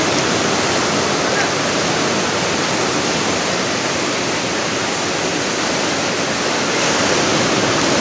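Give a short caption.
Ocean surf breaking and washing over a shallow beach: a steady rush of water that swells and eases with the waves.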